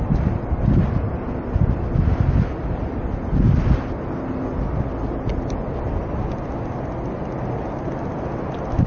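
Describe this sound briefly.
Wind buffeting the camera microphone in uneven gusts.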